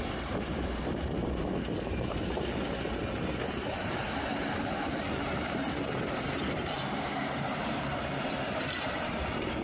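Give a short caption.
Heavy diesel machinery working: an excavator's engine runs with a steady low rumble that swells under load at times, while dirt is loaded into a dump truck. Scattered sharp clanks and knocks come through it.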